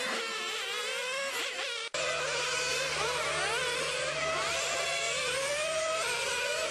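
Several 1/10-scale nitro RC racing cars running at high revs. Their overlapping whines rise and fall in pitch as they accelerate and brake through the corners. The sound cuts out for a moment about one and a half seconds in, then carries on with a steady low hum beneath.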